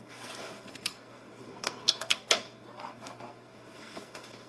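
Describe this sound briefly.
Irregular sharp clicks of a socket wrench being worked on a harmonic balancer bolt as it is tightened, some coming in quick clusters, over a faint steady hum.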